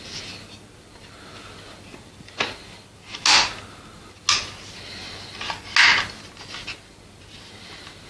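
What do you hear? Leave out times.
Wooden replica guns being handled: a series of sharp wooden clacks and clicks, irregularly spaced, as the spring-loaded action of a wooden Tokarev SVT-40 replica is worked and a wooden drum magazine is fitted to a wooden PPSh-41 replica.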